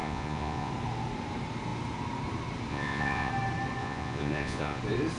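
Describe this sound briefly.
Interior running noise of an AnsaldoBreda P2550 light rail car at speed.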